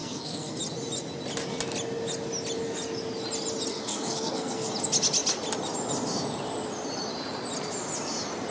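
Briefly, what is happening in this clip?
Small garden songbirds chirping and singing, with many short, high calls overlapping throughout, over a steady background hiss.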